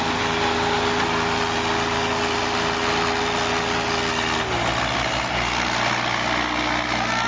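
Diesel engines of a Mahindra 585 and an Eicher 548 tractor running hard under full load while pulling against each other in a tug-of-war. The main engine note holds steady, then dips slightly about four and a half seconds in. Voices shout near the end.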